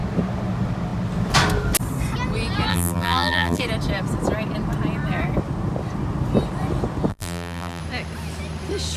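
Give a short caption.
Inside a moving car's cabin: the steady rumble of the engine and tyres on the road, with voices talking now and then.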